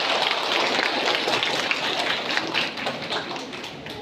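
Audience applauding: a dense patter of many hands clapping that begins to die down near the end.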